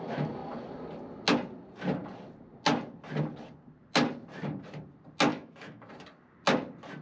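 Stiff, rusty cab door latch of an old Chevrolet truck being worked repeatedly by its inside handle: five sharp clicks about every second and a quarter, with softer clacks in between, as the stuck latch is worked in.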